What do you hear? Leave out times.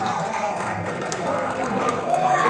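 Indistinct chatter: several people talking at once in the background, with no single voice standing out.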